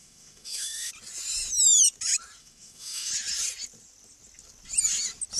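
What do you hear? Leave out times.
Sayaca tanagers giving short, high-pitched squeaky calls over a steady high hiss.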